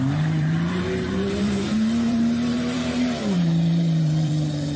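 Off-road SUV engine revving hard under load on a steep side-slope. The pitch climbs over the first three seconds, drops sharply about three and a half seconds in, and then holds lower.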